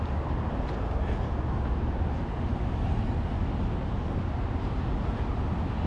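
Steady outdoor city waterfront background noise, mostly a low rumble, with a few short knocks near the end.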